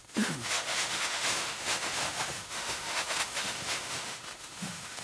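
A cloth sack of chicken feed being shaken, with the fabric rustling and the feed shifting inside in quick repeated strokes, as diatomaceous earth is mixed into the feed.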